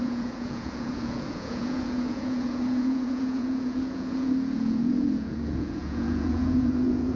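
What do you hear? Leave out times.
Bass boat's outboard motor running at speed across open water, a steady drone under wind and water rush.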